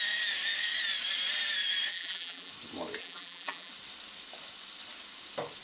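A pepper mill grinding over the pan with a wavering whirr that stops about two seconds in. After that, chopped onion and garlic fry gently in olive oil on low heat with a soft steady sizzle and a few light clicks.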